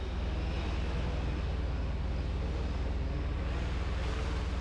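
Steady low rumble of a running vehicle with an even hiss above it, fading in at the start.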